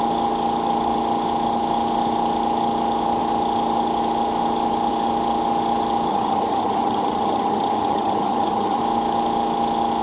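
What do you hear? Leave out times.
Small electric air compressor running steadily, a constant motor hum with a hiss over it, as it supplies the air pressure that pushes the urethane into the mold.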